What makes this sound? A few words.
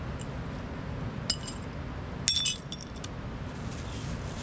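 clink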